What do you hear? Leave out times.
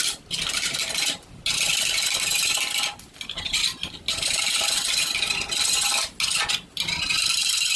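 Steel plastering trowel scraping wallpaper off a plastered wall.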